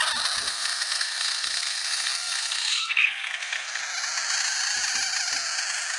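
A large frog, poked with a finger, screaming: one long, harsh, unbroken scream, the defensive distress call of a frog handled or threatened.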